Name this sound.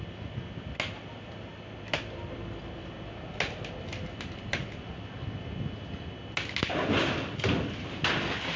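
machete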